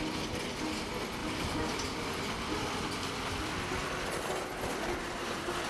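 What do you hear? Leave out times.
A heavy Scania truck with a box trailer driving past on a dirt road: its diesel engine and tyres make a steady, even noise.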